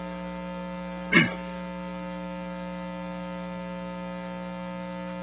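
Steady electrical mains hum in the microphone and sound system, with one short cough about one and a half seconds in.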